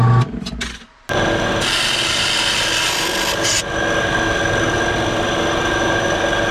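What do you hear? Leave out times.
Bench power tools working small aluminum gusset parts.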